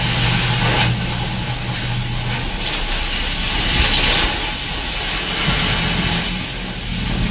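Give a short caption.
Oxy-fuel cutting torch hissing steadily as its flame cuts through a steel floor plate.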